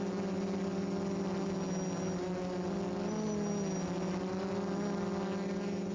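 DJI F450 quadcopter's electric motors and propellers humming steadily, heard from the camera mounted on its frame; the pitch rises briefly and settles again about three and a half seconds in.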